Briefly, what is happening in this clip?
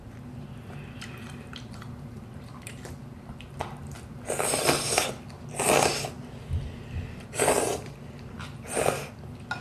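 Slurping instant ramen noodles in shrimp soup.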